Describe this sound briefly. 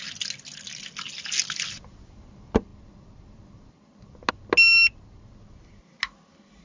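Plastic makeup cases and tools being handled: a run of sharp clicks and taps from compact lids and cases, broken by a couple of longer rubbing or scraping stretches and a short ringing clink.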